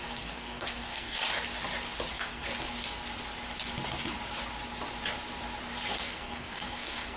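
Scattered light clicks and taps, irregular and a second or so apart, from a Dutch Shepherd puppy's claws on a tile floor as it shifts about while being petted.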